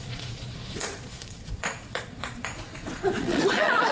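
A golf club strikes a ball with one sharp, ringing ping about a second in, followed by a few lighter clicks. Near the end, people start laughing and talking.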